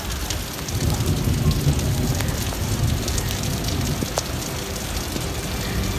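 Steady rain pattering on a wet station platform. A low rumble swells about half a second in and eases off a few seconds later.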